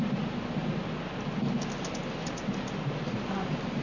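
Room noise of a lecture hall in a pause, with faint rustling and a short run of small clicks about halfway through.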